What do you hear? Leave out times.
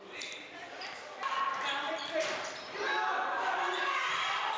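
Basketball game in an echoing gym: a basketball bouncing on the hardwood court a couple of times under a steady din of players' and spectators' shouts and chatter.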